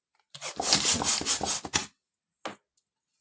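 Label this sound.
balloon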